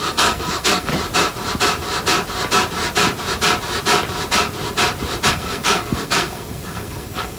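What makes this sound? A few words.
dog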